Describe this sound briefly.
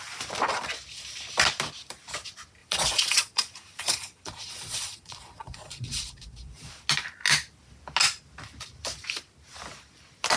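Paper being handled and slid about on a magnetic stamping platform, with several sharp clicks and taps as magnets and pieces are set down.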